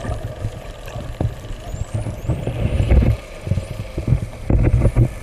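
Spinner dolphins whistling underwater: many short, high, rising whistles one after another, over a low rumble of water noise with irregular thumps, the loudest about three and four and a half seconds in.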